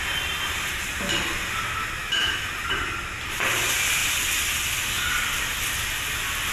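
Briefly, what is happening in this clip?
A protein pancake sizzles in a small non-stick frying pan on a gas burner.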